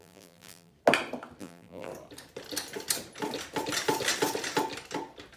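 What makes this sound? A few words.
rubber mallet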